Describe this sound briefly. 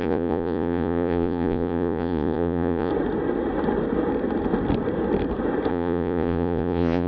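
Wind rushing over the microphone of a camera riding on a road bike at speed, mixed with road and tyre rumble, with scattered sharp knocks and rattles from the bike and mount.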